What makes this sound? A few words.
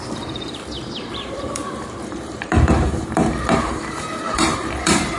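knock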